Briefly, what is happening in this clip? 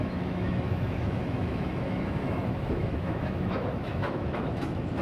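Freight train of autorack cars rolling past, a steady rumble of steel wheels on rail.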